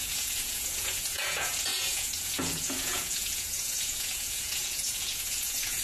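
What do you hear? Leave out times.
Coriander leaves, curry leaves and dried red chillies frying and sizzling in an aluminium kadai, stirred with a steel ladle that knocks and scrapes against the pan many times.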